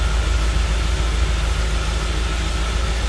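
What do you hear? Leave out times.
A 1985 Corvette's 5.7-litre tuned-port-injected V8 is started with the key after a few faint dash chimes.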